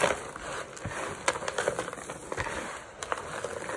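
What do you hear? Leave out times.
Dry soap shavings and chips crackling under the fingers.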